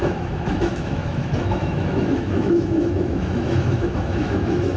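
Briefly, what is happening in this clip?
Passenger train running along the track: a steady low rumble with scattered clicks from the wheels over the rails.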